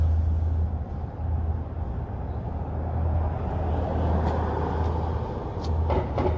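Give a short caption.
Street traffic: a car drives past.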